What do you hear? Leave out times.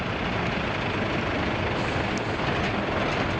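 Heavy decorated trucks (dekotora), built with split-manifold exhausts, pulling out and passing.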